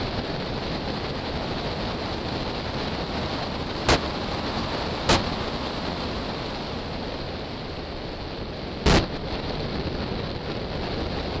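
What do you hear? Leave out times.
Wind rushing over a microphone on the bonnet of a moving BMW drift car, a steady roar with the car's running noise beneath. Four sharp bangs cut through it.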